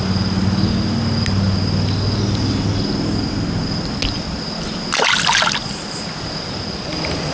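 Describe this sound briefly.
Steady high insect trilling over quiet outdoor background.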